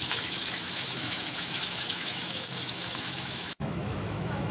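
Flour-coated chicken legs deep-frying in hot oil: a steady sizzling hiss with small crackles. It cuts off abruptly about four seconds in, leaving a quieter low hum.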